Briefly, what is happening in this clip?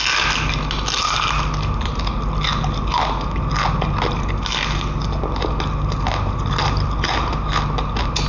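Close-miked biting and chewing of crispy deep-fried pork knuckle, the crunchy skin crackling in many small crunches.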